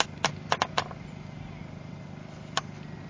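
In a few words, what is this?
dog splash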